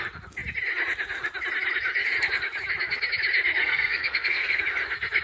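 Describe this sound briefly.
A dense chorus of many frogs calling at once, their overlapping calls merging into a continuous pulsing trill.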